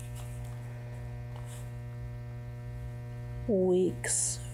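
Steady electrical mains hum with a ladder of overtones, and a woman's voice briefly about four seconds in.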